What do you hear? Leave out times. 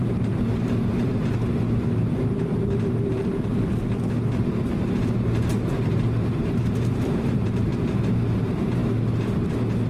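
Steady cabin noise of a Boeing 767-300 taxiing, heard from inside the cabin: the twin jet engines running at taxi power under an even low rumble with a low steady hum.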